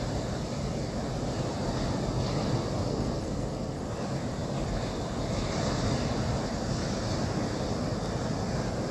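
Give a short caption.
Low, rumbling, wind-like noise drone with no clear pitch in an ambient instrumental passage.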